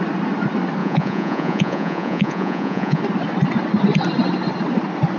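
About seven light, separate clicks at irregular intervals, typical of a computer mouse being clicked, over a steady faint hiss and hum.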